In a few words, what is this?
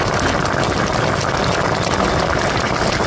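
boiling pot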